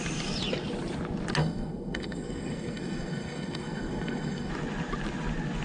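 A fishing cast: line running off the reel with a brief falling hiss, then a single sharp click about a second in, followed by faint scattered ticking.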